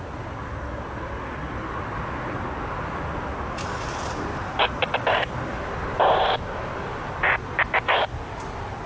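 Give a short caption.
Railroad scanner radio breaking in several times with short transmissions and squelch clicks, the thin, narrow-band sound starting and stopping abruptly, over a steady low background rumble.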